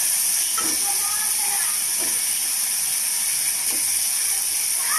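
Thick spice paste sizzling steadily in a steel karai as fried fish pieces are added, with a few light knocks and scrapes of a steel spatula against the pan.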